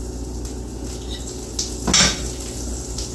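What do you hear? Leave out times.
Kitchen handling sounds at a stove.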